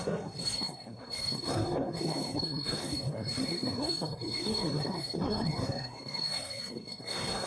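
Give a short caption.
Railway carriage running along the track, its wheels clattering and knocking on the rails with a steady thin high squeal of wheel on rail.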